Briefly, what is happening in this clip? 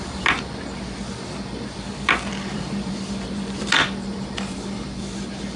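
Fingernails on a book.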